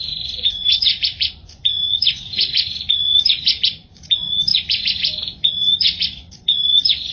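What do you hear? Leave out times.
Prenjak (prinia) songbirds singing in a duel.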